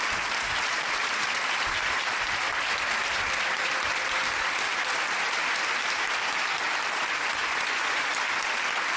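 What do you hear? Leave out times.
A large audience applauding, with dense, steady clapping that does not let up: a standing ovation.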